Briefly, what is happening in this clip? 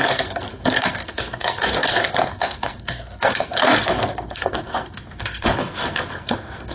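Plastic action-figure packaging crinkling and clicking in irregular bursts as a figure and its plastic ladder accessory are worked out of a plastic bag and a clear plastic tray.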